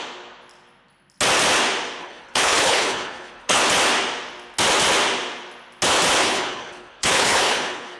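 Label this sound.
pistol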